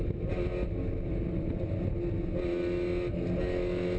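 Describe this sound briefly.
Spec Miata's inline-four race engine at full pace, heard from inside the cockpit.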